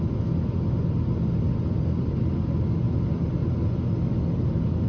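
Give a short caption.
Steady cabin noise of a Boeing 777-200ER climbing after takeoff: a heavy low rumble from its Pratt & Whitney PW4000-series turbofans and the rush of air, with a thin steady whine above it.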